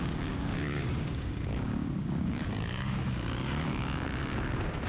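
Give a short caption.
Motocross bike engine at race pace, heard from the rider's own on-board camera, its pitch rising and falling again and again as the throttle opens and closes through the corners and straights.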